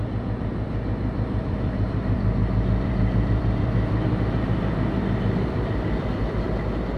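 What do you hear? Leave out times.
Class 60 diesel locomotive with its eight-cylinder Mirrlees engine, hauling a loaded rake of oil tank wagons.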